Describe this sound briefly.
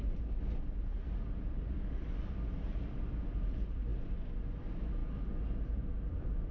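Solaris Urbino 18 articulated city bus driving: a steady low rumble of engine and road noise, with a few brief hissing swells.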